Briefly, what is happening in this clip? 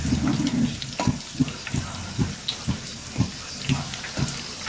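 Soaked charoli nuts frying in ghee over a low flame, bubbling with frequent small irregular pops and crackles, while a metal spatula stirs them in the aluminium kadhai.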